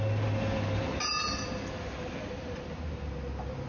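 A single sharp, ringing metal clink about a second in, as the steel bars of a Dynamoto motorcycle paddock stand are handled and knock together. A steady low hum cuts off just before it.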